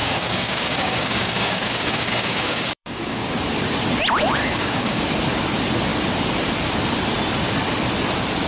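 Steady rush of an indoor waterfall splashing into a pool, with a brief break about two and a half seconds in. A little over a second after the break, a single loud, sharp whistle slides quickly down in pitch.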